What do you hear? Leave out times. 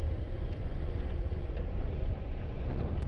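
Wind buffeting the microphone of a handlebar-mounted camera on a road bike riding at speed.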